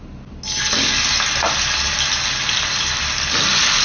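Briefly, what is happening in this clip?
Food sizzling in hot oil in a non-stick frying pan, stirred with a wooden spatula that scrapes and knocks against the pan.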